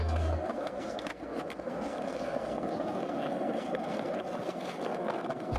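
Skateboard wheels rolling over stone paving tiles, a steady rolling rumble with occasional clicks over the tile joints. Near the end, a sharp snap as the tail is popped against the ground for a flip trick.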